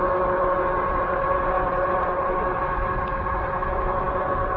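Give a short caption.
1000-watt e-bike motor whining steadily under power, its pitch rising slightly as the bike picks up speed from about 18 to 25 mph, over a low rumble of wind and tyres.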